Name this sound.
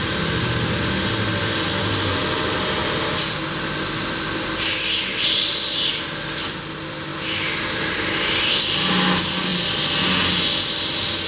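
pencil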